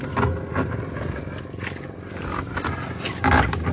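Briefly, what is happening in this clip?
Wet monofilament triple net (trammel net) being hauled hand over hand across a boat's gunwale.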